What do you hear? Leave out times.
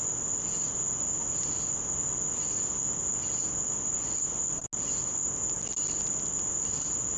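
A night chorus of crickets.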